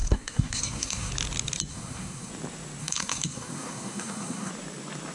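An action camera being set down on soft dirt, a brief low rumbling knock of handling, followed by quiet with a few sharp scattered clicks and taps, including two close together about two and a half seconds in.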